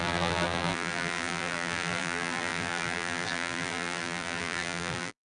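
Heavy rain falling steadily on flooded, muddy ground, an even hiss. It drops slightly about half a second in and cuts out completely for a moment just before the end.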